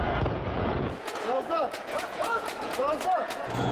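Street protest sound: shouting voices over a noisy background, with a quick run of sharp bangs and pops through the middle.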